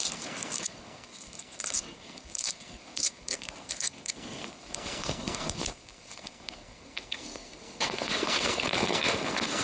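Backpack gear handled: scattered sharp clicks and taps from the plastic strap buckles and webbing, the sharpest about five and a half seconds in, then a couple of seconds of fabric and nylon rustling near the end.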